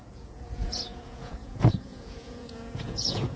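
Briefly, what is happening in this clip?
Honeybees at an open hive buzzing in a steady, wavering hum, with a few sharp knocks from the hive being handled.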